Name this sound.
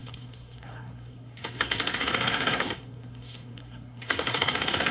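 sewing machine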